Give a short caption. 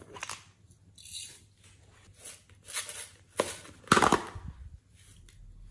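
Small clear plastic cups tapped and shaken as sequins and glitter are poured into a glass tray.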